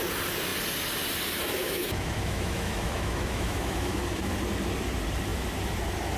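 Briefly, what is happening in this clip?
High-pressure car-wash wand spraying water and foam onto a vehicle: a loud, steady hiss.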